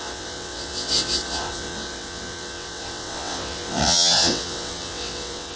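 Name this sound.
breathing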